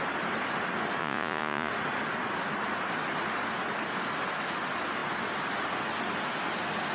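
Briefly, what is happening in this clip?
Steady rush of wind through leafy trees.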